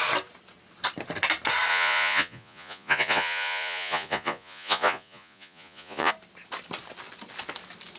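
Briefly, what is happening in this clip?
A hand-held power drill boring holes through a wooden board.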